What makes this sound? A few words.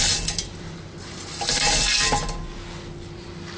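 pouring grains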